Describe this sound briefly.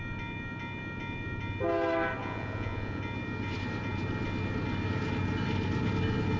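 A CP Rail GE AC44CW diesel freight locomotive approaches sounding its K3 air horn.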